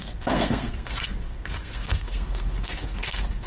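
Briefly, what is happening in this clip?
Trading cards being handled and set down, with scattered light clicks and taps.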